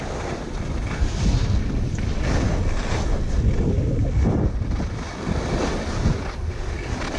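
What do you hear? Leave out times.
Wind buffeting the microphone of a skier's camera during a downhill run, over the scrape and hiss of skis on packed snow that swells with each turn.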